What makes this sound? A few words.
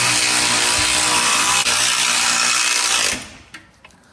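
power tool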